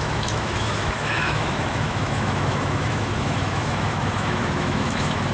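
Steady rush of water spraying from the shower hose of an Eccotemp L5 propane tankless water heater onto wet concrete.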